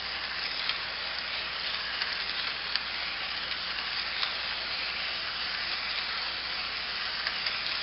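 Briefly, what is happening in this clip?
HO-scale model freight cars rolling past on the track: a faint, steady hiss of small wheels on rail, with scattered light clicks.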